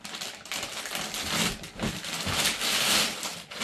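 Thin plastic courier mailer bag crinkling and rustling as it is torn and pulled open by hand, in irregular bursts that are loudest about two to three seconds in.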